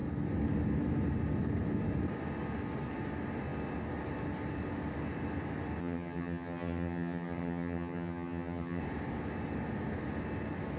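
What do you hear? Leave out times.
Steady drone of a jet airliner's engines and rushing air, heard from inside the passenger cabin beside the wing in flight.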